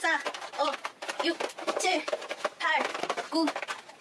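A woman speaking in short separate syllables, counting aloud, here in Chinese; nothing but speech.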